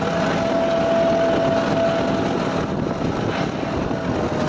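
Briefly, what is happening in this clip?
Ford 5610S diesel tractor running steadily with a high whine as it drags a box blade across gravel.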